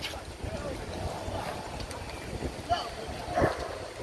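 Wind buffeting the microphone in a low rumble, with faint distant voices, and a short thump about three and a half seconds in.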